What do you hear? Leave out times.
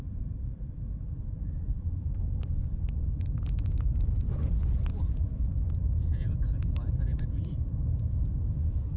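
Road noise inside a moving car's cabin: a loud, steady low rumble of engine and tyres, with scattered sharp clicks and rattles.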